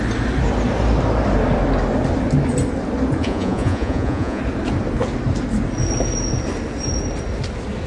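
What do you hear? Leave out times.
Steady outdoor background noise: a low rumble with a hiss over it, without clear events.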